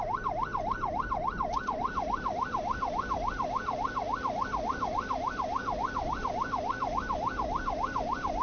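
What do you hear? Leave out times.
Ambulance siren running on a fast yelp.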